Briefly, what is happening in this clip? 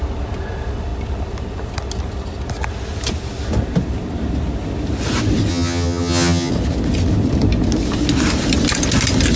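A vehicle driving over snow-covered lake ice, heard from inside the cab.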